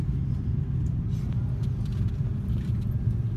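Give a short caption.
Steady low rumble of airliner cabin noise after landing: engine and airflow noise heard from inside the cabin, with a few faint clicks of the phone being handled.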